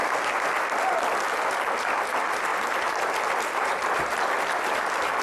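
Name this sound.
audience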